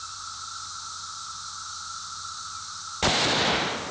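A single shot from a Savage Axis .308 bolt-action rifle about two and a half seconds in: a sudden loud crack whose echo dies away over about a second.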